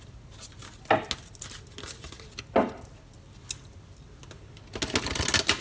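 A deck of oracle cards being handled: two sharp taps of cards about a second and a half apart, then near the end about a second of rapid crackling as the cards are shuffled.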